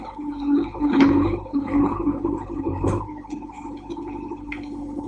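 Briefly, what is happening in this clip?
JCB 3DX backhoe loader's diesel engine running under load with a steady hum as the backhoe bucket digs into a pile of soil and stones.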